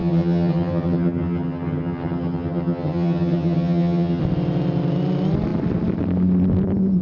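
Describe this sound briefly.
DJI Phantom 2 quadcopter's motors and propellers humming loudly right by the onboard camera, a steady buzz whose pitch slides up and down several times as the motors speed up and slow down. Rushing noise lies over it in the first part.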